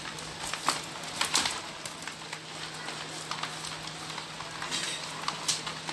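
Live crabs scrabbling in a plastic tub: irregular clicking and scratching of shells and legs against the plastic and one another, over a steady low hum.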